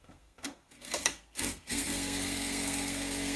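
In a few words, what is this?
sewing machine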